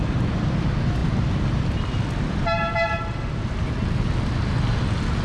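Steady low rumble of wind and street traffic on the microphone while cycling, with one short vehicle horn toot a little before the middle.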